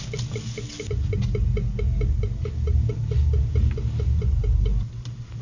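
Rapid, steady ticking of a studio metronome click track, about five ticks a second, faintly bleeding from headphones. A low rumble runs underneath through the middle, and a single sharp click comes near the end.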